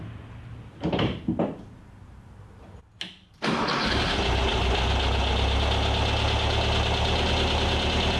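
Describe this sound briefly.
A few scattered knocks and clunks.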